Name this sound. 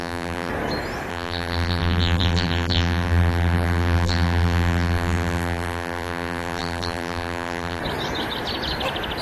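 songbird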